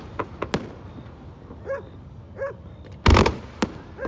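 Aerial fireworks shells bursting: several sharp cracks in the first second, then a loud boom a little past three seconds in, followed by one more crack.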